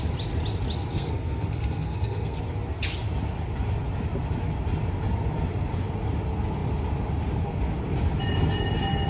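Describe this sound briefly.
Diesel locomotive running as it approaches, a steady low rumble growing louder.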